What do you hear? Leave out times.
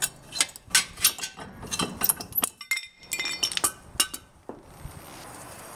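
Irregular sharp metallic clinks and knocks, some ringing briefly, from a ratchet with a 17 mm socket and a removed steel brake caliper bracket and its bolts being handled and set down.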